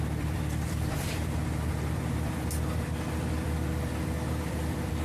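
Scania N113CRB bus's rear-mounted diesel engine running steadily, heard inside the passenger cabin as a loud drone with a faint steady whine over it and a couple of light clicks from the body.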